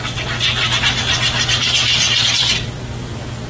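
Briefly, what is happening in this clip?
Precision tip of a Bearly Art glue bottle scraping along the back of a cardstock cut-out as glue is laid down in thin lines.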